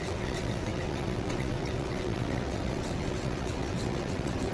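Steady low hum, with faint scattered clicks of a small wire whisk stirring thick white sauce against a metal saucepan.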